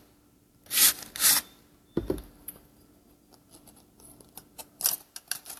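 Product packaging being opened by hand: two brief rustles of paper, a soft thump about two seconds in, then a few light clicks and scrapes of a small cardboard box near the end.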